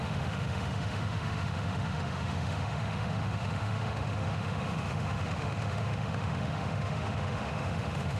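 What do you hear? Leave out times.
Many Antonov An-2 biplanes running their nine-cylinder radial engines together: a loud, steady, low drone that does not let up.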